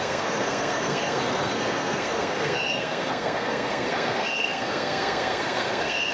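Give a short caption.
A long train of empty ethanol tank cars rolling past steadily on a curve: a continuous rolling rumble with thin, high wheel squeal that comes and goes, and scattered clacks of wheels over the rails.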